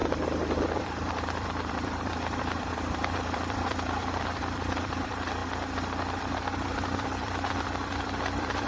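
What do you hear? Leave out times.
Motorcycle engine running steadily while riding, with an even rush of wind and road noise.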